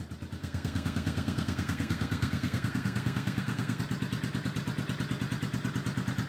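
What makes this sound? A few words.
motorcycle engine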